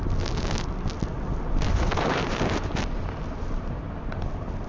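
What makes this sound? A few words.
plastic packet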